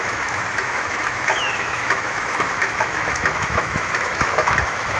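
Steady rain falling, with scattered drops hitting close by, and a hawk's short falling whistle about one and a half seconds in.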